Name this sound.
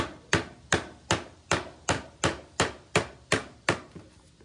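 mallet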